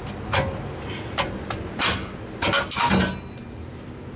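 Old rear brake rotor being worked off the wheel hub and set down: a run of sharp metallic clanks and knocks, the loudest about three seconds in.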